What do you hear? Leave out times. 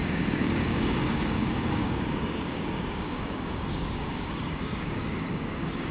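Steady city street traffic noise, a constant rumble with no single event standing out.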